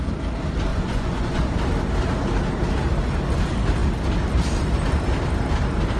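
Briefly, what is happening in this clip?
A diesel work locomotive towing a train of new R211A subway cars past on elevated track.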